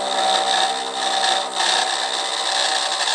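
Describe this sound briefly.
End mill in a high-speed milling spindle mounted on a benchtop lathe, cutting an aluminium part on cross feed.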